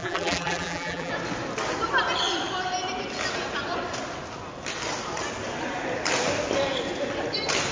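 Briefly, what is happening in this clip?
Indistinct voices talking in a large sports hall.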